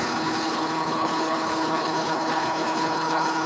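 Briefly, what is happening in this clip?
CNC end mill machining the blades of a metal impeller, making a steady whine of several tones at once.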